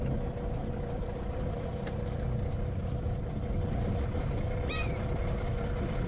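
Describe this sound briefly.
Small skiff's outboard motor running steadily.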